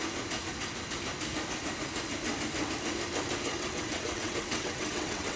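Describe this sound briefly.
Legged robot dog's joint motors whirring steadily as it walks, with a steady hum and a fast, even pulsing.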